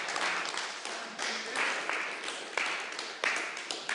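Irregular sharp slaps and claps among a group's shouts and cheers.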